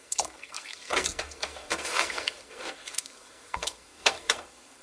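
Wooden spoon stirring shredded red cabbage in a pot of water: a string of irregular wet swishes and small splashes.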